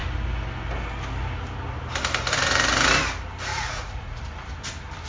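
Cordless drill-driver with a screwdriver bit running while undoing the housing screws of a Mercedes alternator. A low steady motor hum is broken by light clicks, with a louder stretch about a second long near the middle.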